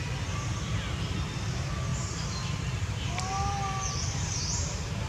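Outdoor tree-canopy background: a low steady rumble, a faint click and a short, slightly rising animal call about three and a half seconds in, followed by quick high bird-like chirps.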